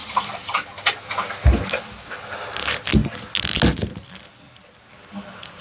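Irregular small clicks and taps, with three louder knocks between about one and a half and three and a half seconds in, then the sound drops away.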